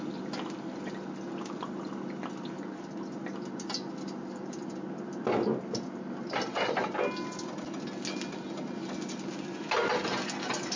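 Cooking oil heating in a steel wok, a low steady sizzle. There are a few sharp knocks against the pan about five and a half, seven and ten seconds in. After the last knock the oil crackles and spits with many small ticks.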